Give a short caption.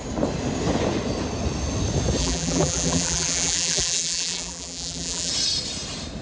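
Double-stack intermodal freight cars of a CSX train rolling over a curved trestle: a steady rumble and clatter of wheels on rail, with high-pitched wheel squeals that come and go and shift in pitch, typical of wheel flanges grinding on a curve.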